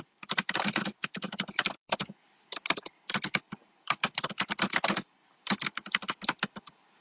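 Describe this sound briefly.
Typing on a computer keyboard: quick runs of keystrokes with brief pauses between them.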